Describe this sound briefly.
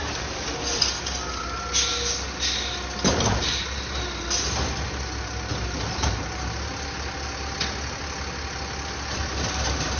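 Diesel garbage truck running, with repeated sharp clanks and bangs through the work.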